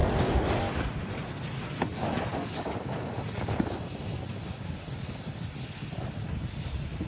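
Aftermath of the Starship SN8 prototype exploding on landing: the roar of the fireball and burning wreckage slowly fading, broken by a few sharp cracks, the loudest about two seconds in.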